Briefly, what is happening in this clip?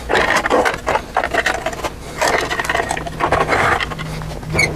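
Hands taking apart a small metal HP instrument case: irregular clicks, taps and scrapes of the sheet-metal panels and frame being handled.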